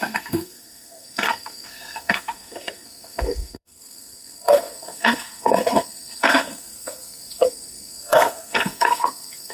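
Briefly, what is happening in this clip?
Hand tools striking bamboo.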